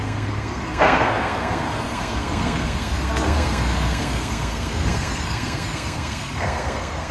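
City street traffic: motor vehicles passing with a steady low engine rumble. A sudden loud rush of noise comes about a second in and fades over the next few seconds, and a smaller one comes near the end.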